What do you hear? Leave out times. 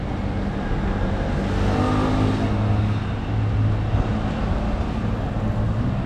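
City street traffic: car engines and tyres in a steady low rumble, with cars passing by now and then.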